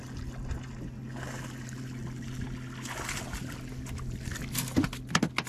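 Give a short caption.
A hooked fish thrashing and splashing at the water's surface while being reeled toward the boat.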